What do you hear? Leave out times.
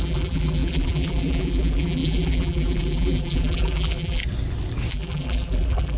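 Fishing boat's engine running steadily, a low even hum.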